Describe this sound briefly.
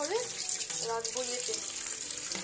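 Kitchen tap running into a stainless-steel sink while cut fish pieces are rinsed under the stream.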